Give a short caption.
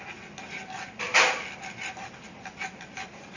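A thin metal stick stirring and scraping brown sugar around a nonstick frying pan as the sugar starts to melt: faint, irregular scratching.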